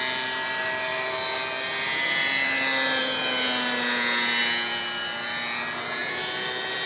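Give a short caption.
Engine of a radio-controlled model airplane flying overhead, a buzzing drone that slowly slides down and up in pitch as the plane passes.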